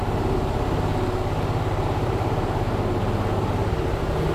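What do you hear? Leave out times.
Royal Enfield Himalayan's 411 cc single-cylinder engine running steadily at low road speed, with its rapid firing pulses and road and wind noise, inside a road tunnel.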